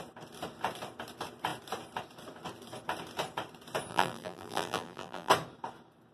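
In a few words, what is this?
whisk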